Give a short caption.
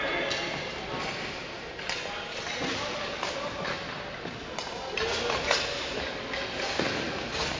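Ball hockey play: plastic ball and sticks clacking on the dry arena floor and knocking against the boards, with players calling out, echoing in a large arena.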